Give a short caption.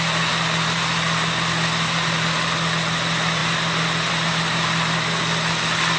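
Hasatsan H2050 hazelnut vacuum harvester running steadily while its three suction hoses pick up nuts: a constant machine drone with an even rushing hiss and no change in pace.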